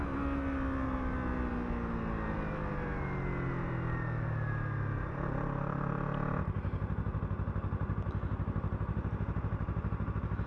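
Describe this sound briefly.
Motorcycle engine winding down, its pitch falling steadily as the rider rolls off the throttle and slows.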